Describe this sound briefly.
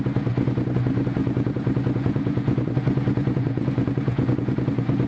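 Suzuki SV650S's 645 cc V-twin idling steadily through a Micron slip-on exhaust can, heard right at the outlet, with no revving.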